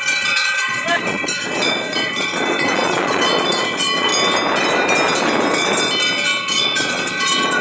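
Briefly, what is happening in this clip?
Many cowbells on a herd of cattle ringing together in an unbroken, overlapping jangle as the cows walk.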